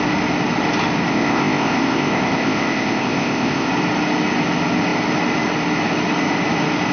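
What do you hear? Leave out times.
JCB backhoe loader's diesel engine running steadily, a continuous hum with no let-up.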